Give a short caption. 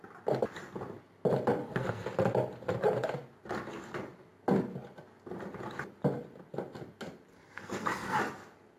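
Small gherkins being picked out of a plastic bowl and packed by hand into a ribbed glass jar.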